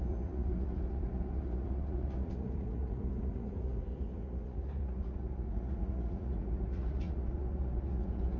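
Steady low engine and road rumble heard from inside a moving city bus, with a few faint rattles.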